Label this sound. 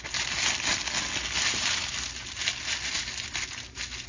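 plastic bag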